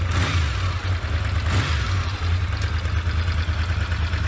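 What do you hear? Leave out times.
Honda VFR750F (RC24) 748 cc V4 engine with gear-driven cams running at idle and being revved with short throttle blips several times, the revs rising and falling back each time.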